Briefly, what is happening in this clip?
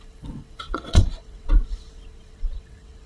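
Tarot and oracle cards being handled and laid on a table: an uneven run of soft clicks, taps and light slides, with a few duller thumps.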